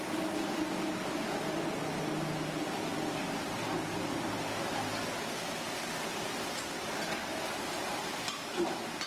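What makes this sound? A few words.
knocking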